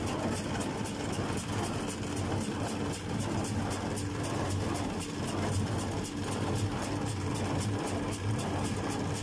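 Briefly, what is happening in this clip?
Fendt 310 tractor engine running steadily while it drives a John Deere 349 small square baler through the PTO shaft, the baler picking up and pressing hay with an even, fast mechanical beat.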